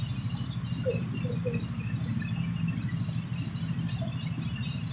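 Steady low background hum with continuous high-pitched insect chirring over it, and a few faint short chirps about a second in.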